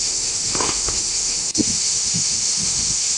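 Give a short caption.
Steady high-pitched insect chorus.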